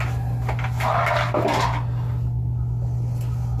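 Small-part handling at the panel: a brief scraping rustle ending in a sharp click about one and a half seconds in, over a steady low hum.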